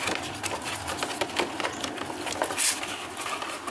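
Rummaging by hand through things on a studio table: a run of small irregular rustles and taps, with one louder sharp rustle about three seconds in.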